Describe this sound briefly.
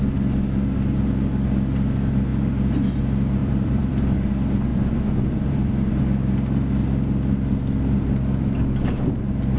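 Busscar El Buss 340 coach on a Mercedes-Benz O-500M chassis, heard from inside while driving: a steady engine drone mixed with road noise.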